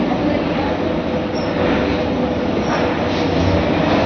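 Steady rumbling, rattling mechanical noise with a faint hum, growing slightly louder toward the end.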